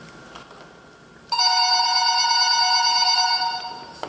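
Telephone ringing: one loud trilling ring of about two seconds that starts about one and a half seconds in.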